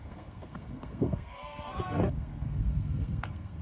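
A cricket bat strikes the ball with a sharp crack about a second in, and a voice gives a long, drawn-out shout as the shot goes for four. Another sharp knock comes near the end over a low steady rumble.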